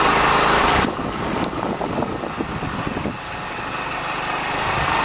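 Small motorbike engine running at low speed, with a rushing noise over it that cuts off suddenly about half a second in. The engine drops quieter around the middle and picks up again toward the end.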